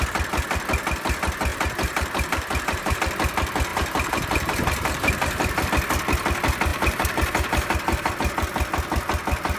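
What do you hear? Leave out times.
Engine of a homemade miniature well-drilling rig chugging steadily at idle, an even, fast knocking like a small single-cylinder diesel.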